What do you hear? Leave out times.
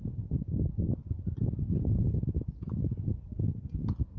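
Tennis rally.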